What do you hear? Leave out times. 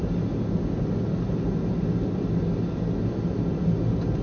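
Cabin noise of a Boeing 747-200 taxiing.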